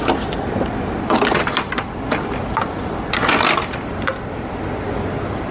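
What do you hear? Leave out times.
Rubber upper radiator hose being twisted and worked off its outlet by gloved hands.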